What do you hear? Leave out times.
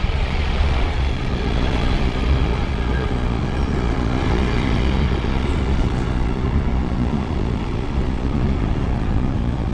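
Long container freight train rolling past on the adjacent track: a steady, continuous rumble of wagons running on the rails.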